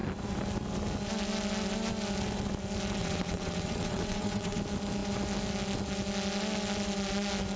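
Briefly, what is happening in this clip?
Drone motors and propellers humming steadily, heard from the aircraft itself with wind rushing over the microphone.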